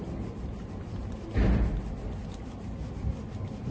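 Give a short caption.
Hand tools working on an engine's cylinder head: a steady patter of small ratchet-like clicks and metal clinks.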